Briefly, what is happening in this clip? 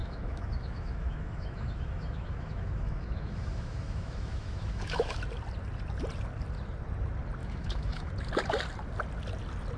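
Carp splashing in shallow water at the bank.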